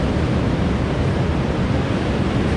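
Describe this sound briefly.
Wind buffeting the microphone: a steady rushing hiss over an unsteady low rumble, with no breaks.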